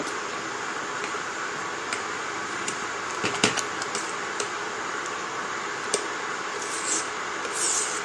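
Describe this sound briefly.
A metal spoon stirring thick kheer in a steel pot, with three sharp clinks of the spoon against the pot.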